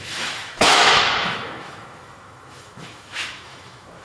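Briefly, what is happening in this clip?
Hand start attempt on a 10 HP Schleicher Schumm slide-valve gas engine.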